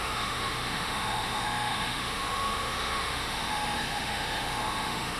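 Small clockmaker's bench lathe running while a cutter parts off a piece of steel rod: a steady whine that sags slightly in pitch and recovers a couple of times, over a low hum.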